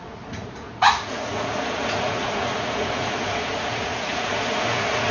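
Handheld shower head turned on about a second in, then water spraying steadily into a plastic basin.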